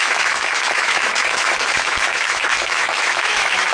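Audience applauding, a dense, steady round of many hands clapping.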